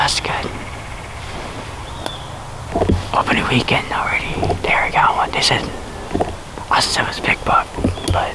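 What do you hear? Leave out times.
A person whispering close to the microphone in short bursts, with brief pauses between phrases.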